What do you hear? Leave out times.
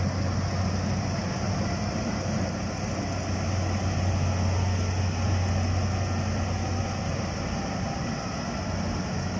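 Rice combine harvester running steadily while cutting and threshing, a low engine hum under a broad mechanical hiss.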